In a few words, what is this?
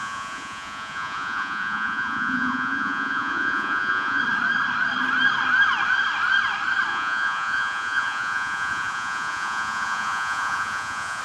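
siren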